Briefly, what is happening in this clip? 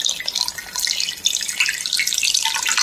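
Water poured in a thin stream over a raw pork knuckle in a pressure cooker pot, splashing and trickling.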